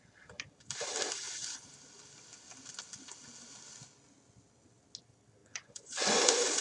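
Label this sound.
breath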